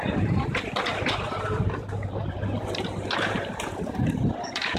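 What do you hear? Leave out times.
Skateboards on stone paving: wheels rolling and repeated sharp clacks and slaps of boards hitting the ground, with people's voices around them.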